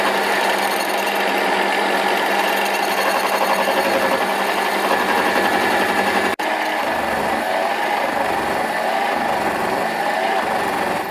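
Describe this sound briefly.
Milling machine running a slitting saw through aluminium bar stock, cutting a slot.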